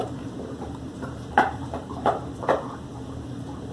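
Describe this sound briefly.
Pages of a hardback picture book being handled and turned: a series of short paper rustles and taps.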